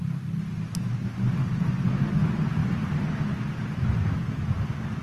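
Steady low rumble and hiss of a large church's room tone, with one faint, brief high click about a second in.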